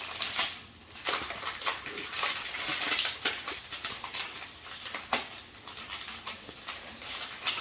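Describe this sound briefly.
Padded plastic mailer envelope being torn open by hand: irregular crinkling and ripping of the plastic, with sharp crackles now and then.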